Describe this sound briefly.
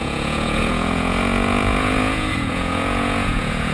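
Honda CRF450R dirt bike's single-cylinder four-stroke engine running under load as the bike is ridden through standing water.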